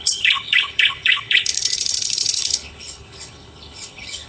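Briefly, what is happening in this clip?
Songbirds singing.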